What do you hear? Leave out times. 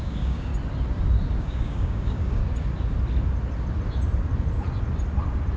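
Outdoor ambience.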